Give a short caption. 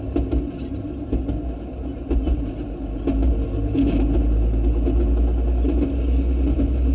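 Railroad speeder (track motorcar) running down the rails: a steady engine drone with frequent sharp clicks from the wheels on the track.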